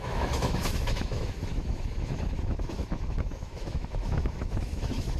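Train running on the rails: a steady rumble with many irregular knocks from the wheels.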